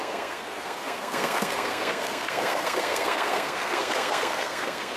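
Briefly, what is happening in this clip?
River water running, with a few louder surges of splashing as a grizzly bear wades and lunges after chum salmon.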